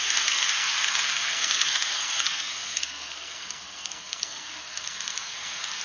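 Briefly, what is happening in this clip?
N gauge model trains running on plastic viaduct track: a steady rolling hiss of wheels on rail with a faint motor hum.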